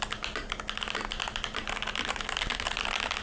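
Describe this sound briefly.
Fast touch-typing on a Keychron V1 tenkeyless mechanical keyboard: Emogogo tactile switches on a steel plate with GMK keycaps, tray-mounted in an injection-molded ABS plastic case with silicone dampening. The result is a dense, steady stream of key clacks.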